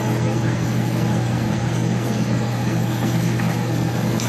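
A steady low machine hum, like a motor or fan running, with a faint crinkle of plastic wrap near the end as the sushi roll is handled.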